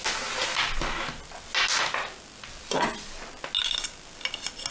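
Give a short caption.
Scattered light clicks and knocks of a 3D-printed plastic part and a USB cable being handled and set down on a wooden tabletop.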